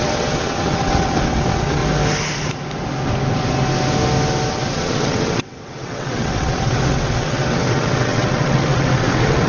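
Steady hum and whir of a powered-up Fadal VMC-4020HT CNC vertical machining center, a few steady tones over a hiss. The sound drops out briefly about two and a half seconds in and again about five and a half seconds in.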